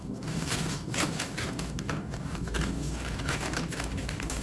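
Paper rustling as the loose sheets and paper popcorn-bag pocket of a handmade junk journal are handled: a string of short, irregular crinkles.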